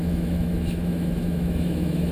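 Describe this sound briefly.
Wall-mounted room air conditioner running with a steady hum.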